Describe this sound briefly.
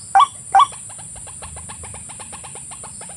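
Watercock (kora) calls.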